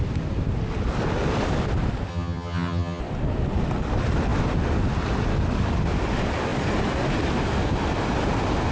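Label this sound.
ocean waves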